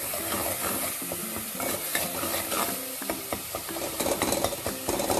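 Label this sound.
stirring food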